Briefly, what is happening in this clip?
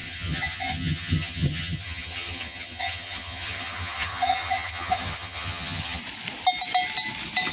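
Bells on a flock of sheep and goats clanking on and off as the animals move, sometimes a single clang and sometimes a quick run of them.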